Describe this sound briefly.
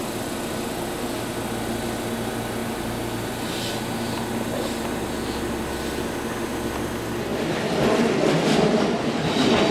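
Keihan electric commuter trains: first a steady motor and running hum from a train at close range.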